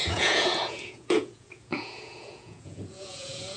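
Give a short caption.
Slime being squeezed and stretched by hand, with soft squelching.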